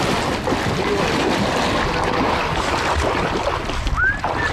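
Water swishing and sloshing as a person wades through knee-deep pond water in waders, steady throughout, with one sharp knock about three seconds in and a brief high chirp near the end.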